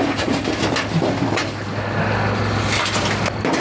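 Hot charcoal briquettes tumbling out of a chimney starter onto a sheet-metal cooking tray, then pushed into a line with metal tongs: a run of sharp clicks, clinks and scrapes of coals on metal.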